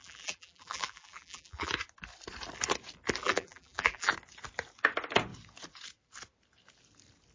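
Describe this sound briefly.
Glossy slime being pressed, stretched and folded by hand, making irregular runs of sharp clicks and pops.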